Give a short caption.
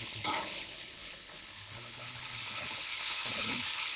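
Tomatoes sizzling and frying in hot oil in a wok.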